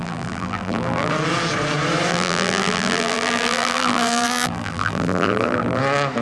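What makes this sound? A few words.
rally car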